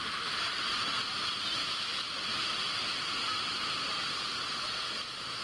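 Steady, loud rush of water pouring over a surf simulator's wave surface, with no breaks.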